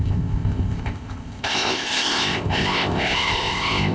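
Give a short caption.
Handheld power drill driving a screw into a corrugated metal roof sheet.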